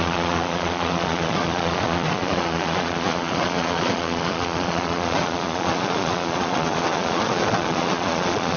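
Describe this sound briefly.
Steady rushing of flowing water, an even unbroken noise like a weir or cascade on the river.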